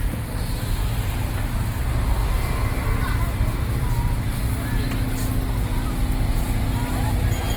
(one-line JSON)
{"title": "Bali District, New Taipei City - at the seaside park", "date": "2012-07-01 17:17:00", "latitude": "25.16", "longitude": "121.43", "altitude": "6", "timezone": "Asia/Taipei"}